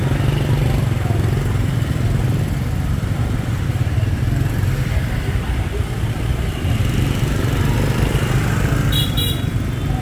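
Street traffic thick with motorbikes, heard from within it: a steady low rumble of small engines and road noise, with two brief sharp sounds near the end.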